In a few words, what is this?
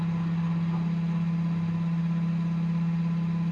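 washing machine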